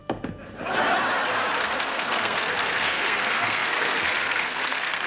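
Studio audience applauding, swelling in about a second in and holding steady, after a short sharp knock just before it.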